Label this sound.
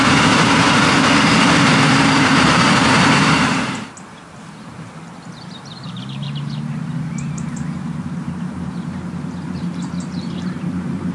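diesel train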